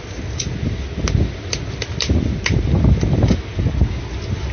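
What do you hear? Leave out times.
Scattered sharp clicks and crackles of sticky tape and cardboard being handled, over an irregular low rumble.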